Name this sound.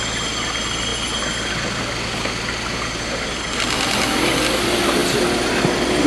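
background noise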